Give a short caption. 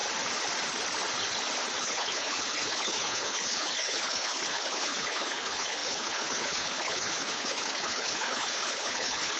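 A steady rushing noise like flowing water.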